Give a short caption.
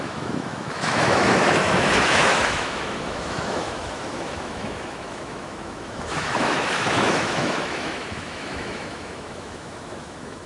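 Small waves breaking and washing up a flat sandy beach.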